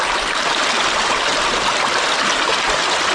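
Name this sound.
stream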